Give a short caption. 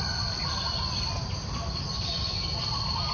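Insects trilling in a steady, high-pitched chorus that pulses in even, regular segments, over a low background rumble.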